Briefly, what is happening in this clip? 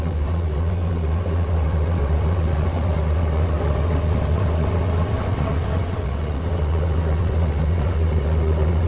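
Rail speeder (track motorcar) engine running steadily as the car travels along the rails.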